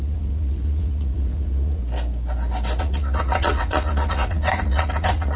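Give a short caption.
Scratching at the coating of a scratch-off code card.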